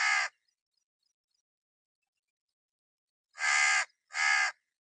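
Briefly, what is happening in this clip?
A crow cawing.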